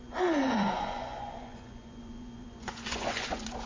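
A woman sighs once about half a second in, the pitch falling. Near the end, paper rustles as the pages of a picture book are turned.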